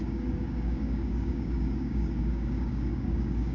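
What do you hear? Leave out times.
Steady low rumble inside the cabin of a Boeing 787-9 taxiing on the ground, with a few faint clicks now and then.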